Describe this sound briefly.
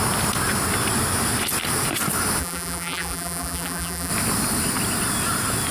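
Outdoor ambience with a steady high-pitched insect chorus.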